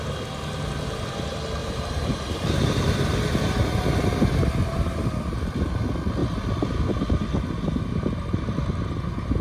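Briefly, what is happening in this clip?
Kubota M6040SU tractor's diesel engine running under load while its rear rotary tiller churns a wet paddy field.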